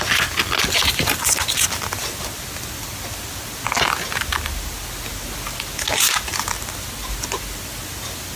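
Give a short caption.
Glossy pages of an album photobook being turned by hand.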